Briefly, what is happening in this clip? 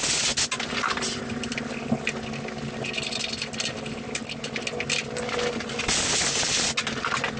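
Socket ratchet turning the cylinder-head bolts of a Volvo TD 100 diesel.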